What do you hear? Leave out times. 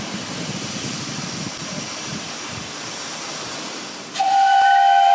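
Narrow-gauge steam locomotive (an Andrew Barclay 0-4-0 well tank) hissing steam.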